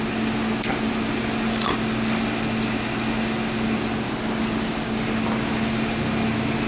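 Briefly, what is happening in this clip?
A steady low mechanical hum, with a few isolated sharp clicks.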